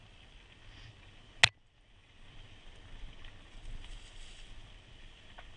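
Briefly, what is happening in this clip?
Wind buffeting the microphone with rustling trail noise as the camera moves fast along a dirt singletrack.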